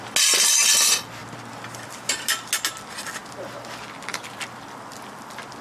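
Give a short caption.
Steel lifting tongs and a pouring shank clinking and clanking against a crucible of molten cast iron as it is lifted and handled.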